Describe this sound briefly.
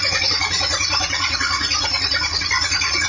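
1974 Condor II motorhome's carbureted gasoline engine idling steadily, running smoothly.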